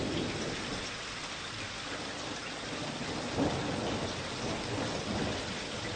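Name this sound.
rain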